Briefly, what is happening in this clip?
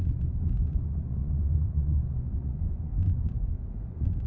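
Steady low road rumble inside a moving car's cabin, with short creaks from the front door's interior trim coming several times. The creaking comes from contact points in the door, mainly the hard plastic door handle housing.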